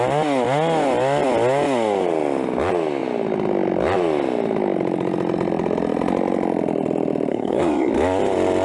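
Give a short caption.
Ported Stihl MS 660 two-stroke chainsaw limbing a fallen tree. The engine revs up and falls back again and again as it cuts through the branches.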